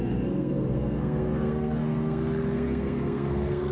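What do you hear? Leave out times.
Motorcycle engine running under acceleration, its pitch climbing slowly and steadily.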